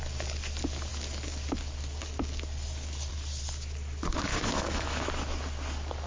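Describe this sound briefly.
Reformed gym chalk, dyed blue, crushed and crumbled by hand into powder.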